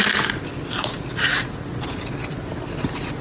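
Tape runner laying a short strip of adhesive on cardstock: a few light clicks, then a brief rasp about a second in, followed by faint paper handling.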